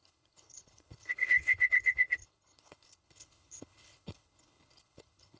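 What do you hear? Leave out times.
Kedasih cuckoo chick giving begging calls while being hand-fed.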